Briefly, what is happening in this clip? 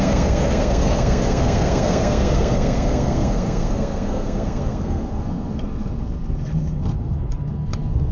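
Holden VT Commodore's Ecotec V6 heard from inside the cabin under hard acceleration.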